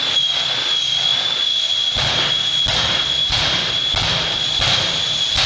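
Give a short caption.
Jet-powered drag truck's turbine engines running while it is stationary, with a steady high whine.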